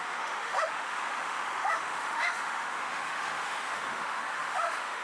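Steady jet-engine noise from airliners at the airport, with a dog yipping four times in short, high yelps.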